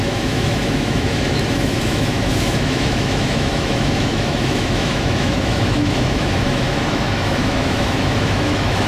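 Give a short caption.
Steady cabin noise of a 2003 Acura MDX cruising at highway speed: tyre and road noise with a low hum.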